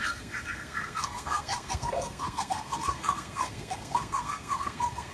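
Manual toothbrush scrubbing teeth: faint, quick scratchy strokes, several a second.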